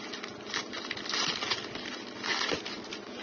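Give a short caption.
Plastic courier pouch crinkling and tearing as it is handled and pulled open, with a few sharper snaps of the plastic.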